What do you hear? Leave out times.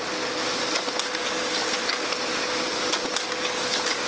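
Brother laser printer running continuously: a steady whir with a constant hum and fine, rapid ticking throughout.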